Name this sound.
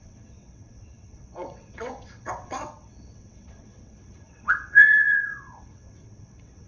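parrot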